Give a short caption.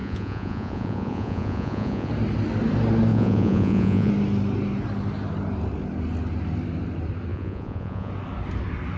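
Road traffic passing on the road below: a steady rush of tyres and engines.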